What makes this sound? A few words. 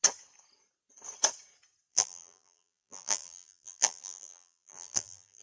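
hoe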